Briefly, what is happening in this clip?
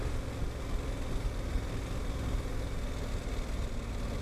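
Suzuki GSX-8S's 776 cc parallel-twin engine running while the motorcycle is ridden on the road, with heavy wind rumble on the microphone.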